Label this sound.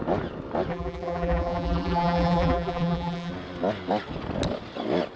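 motorcycle engine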